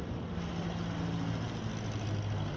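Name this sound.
propeller plane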